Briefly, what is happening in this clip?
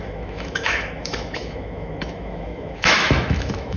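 Firewood being handled and dropped into a metal drum fire pit: several separate sharp wooden knocks and clatters.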